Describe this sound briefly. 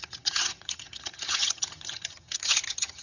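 Silver foil trading-card pack torn open and crinkled by hand: irregular crackling and ripping.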